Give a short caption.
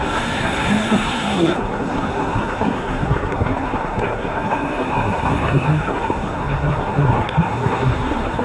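Underwater ambience picked up through a camera housing: a steady crackling hiss.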